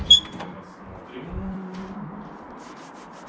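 Steel door being opened: the lever handle and latch clack sharply a few times, then a low drawn-out creak as the door swings about a second in.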